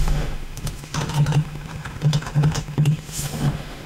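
Typing on a computer keyboard: faint, irregular runs of keystrokes with short pauses between them.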